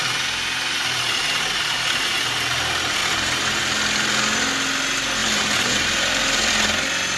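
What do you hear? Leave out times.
Power drill running fast and steady while boring a 1-inch hole into the wooden door edge for a deadbolt.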